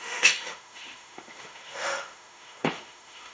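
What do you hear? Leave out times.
Metal clinks and knocks from a beer-can cook pot being opened and its lid and small stove parts handled and set down on a table. There are a few separate sharp taps.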